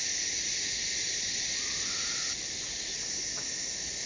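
Dense rainforest insect chorus: a steady high, hissing buzz of many insects, dropping slightly in level a little past halfway. A brief faint tone sounds about two seconds in.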